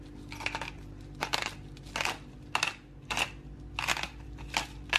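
Hand-twisted salt grinder cracking Himalayan pink salt crystals, a series of short crunches a little over half a second apart as it is turned.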